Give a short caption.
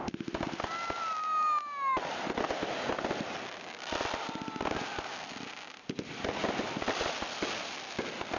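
Consumer 1.4G fireworks going off close by in a dense, continuous barrage of crackling and bangs.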